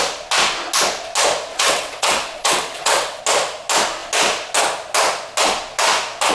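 Jump rope skipping on a hardwood floor: a sharp slap with each turn of the rope, in a steady beat of about two and a half a second.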